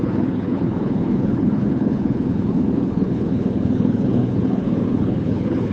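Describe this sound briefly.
Small boat engine running steadily at an even speed as the narrow metal boat travels along the river.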